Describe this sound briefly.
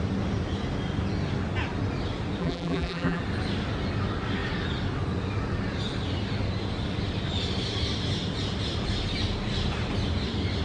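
Babblers calling in bursts of harsh, rapidly repeated chattering notes, a few times through the stretch, over a steady low background hum.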